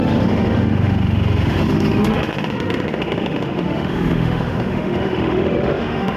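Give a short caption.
A stream of motor scooters riding past one after another, each engine note swelling and bending in pitch as it goes by, with a car passing among them.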